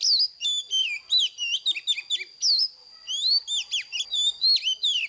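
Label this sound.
magpie-robin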